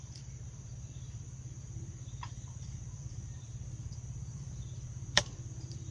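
Steady, faint high-pitched chorus of insects over a low steady hum, with one sharp click about five seconds in.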